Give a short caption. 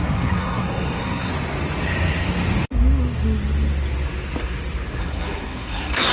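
Steady low outdoor background hum.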